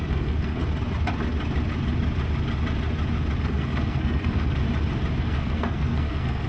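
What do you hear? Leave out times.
The B-25 Mitchell's twin Wright R-2600 radial engines running at low power while the bomber taxis, heard from inside the cockpit as a steady, low-pitched engine sound.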